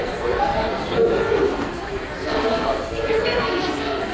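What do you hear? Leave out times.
Many children's voices chattering at once, overlapping and unintelligible, in a large gym, with the light footfalls of a group jogging on the wooden floor.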